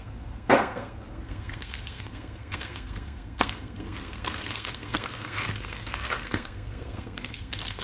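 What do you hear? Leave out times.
Foil wrapper of a Select Euro 2020 soccer trading-card pack crinkling and tearing as it is opened by hand.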